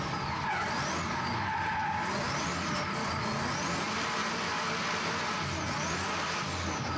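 Holden Commodore drift car's engine revving up and down over and over as the throttle is worked through the drift, over a loud rush of tyre and road noise, heard from inside the stripped, roll-caged cabin.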